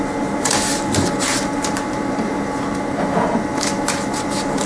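Close handling noises: a run of light clicks and rustles, in two clusters about a second in and near the end, as hands work over the dog's coat at the withers while the skin is being swabbed before an injection.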